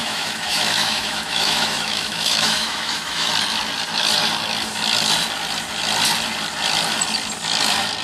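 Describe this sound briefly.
Concrete mixer running with a steady hum.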